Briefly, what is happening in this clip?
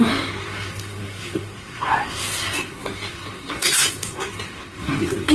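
Slurping and chewing spicy ramen noodles.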